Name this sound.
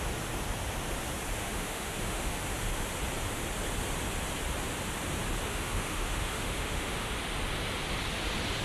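waterfall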